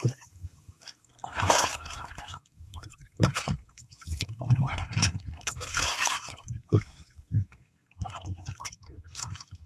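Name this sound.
water splashing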